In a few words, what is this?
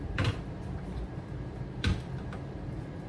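countertop object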